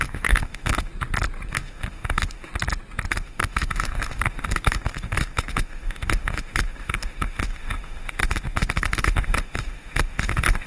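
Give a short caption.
Mountain bike ridden over a rough, stony quarry track: a continuous clatter and rattle of the bike and tyres over stones, with a steady low rumble of wind on the microphone.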